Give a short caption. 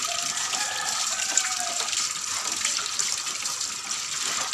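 Water running steadily from a garden hose into a stainless steel sink as whole piglet carcasses are washed by hand.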